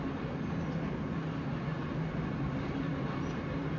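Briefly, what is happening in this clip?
Electric trolley car rolling through a long rail tunnel, heard from inside the car: a steady, loud rumble of wheels on the rails.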